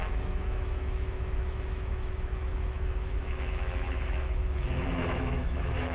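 HK-450 electric RC helicopter flying flips overhead, its motor and rotor heard as a steady distant hum with a rush of rotor noise later on. Wind buffets the microphone with a constant low rumble.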